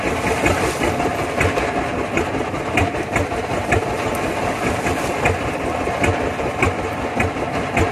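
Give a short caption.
A fishing boat's engine running steadily, with irregular sharp clicks and knocks over it.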